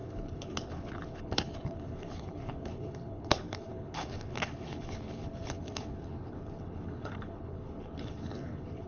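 Trading cards being handled: scattered faint clicks and scrapes as cards and their plastic holders are moved about, over a low steady hum.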